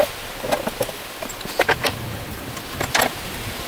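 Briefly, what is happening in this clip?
Socket ratchet wrench clicking in short, irregular bursts while hex lag screws with washers are driven through a steel plate, mixed with small metal clinks of the screws and washers being handled.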